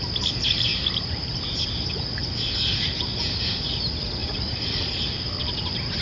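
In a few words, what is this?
insects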